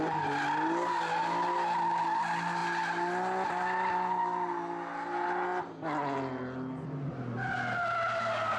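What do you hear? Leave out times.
BMW E30 3 Series race car at full throttle, its engine revving hard.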